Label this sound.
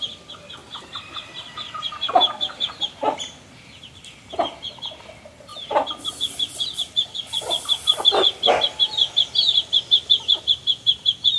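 chicken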